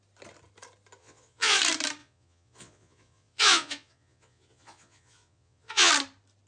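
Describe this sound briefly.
Plastic pop tubes (corrugated fidget tubes) stretched out one after another, each pull giving a short, loud ribbed popping that falls in pitch.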